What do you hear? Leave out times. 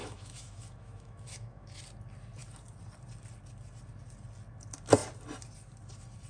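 Chef's knife chopping black wood ear mushrooms on a bamboo cutting board.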